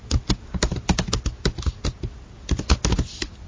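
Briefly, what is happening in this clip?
Typing on a computer keyboard: a few faint clicks.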